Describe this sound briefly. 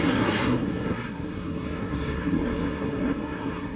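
Boeing 737-800 jet airliner's CFM56-7B turbofans at takeoff thrust as it climbs out.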